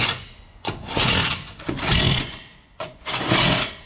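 Cordless impact wrench run in four short bursts, about a second apart, on the lug nuts of a dirt late model race car's wheel.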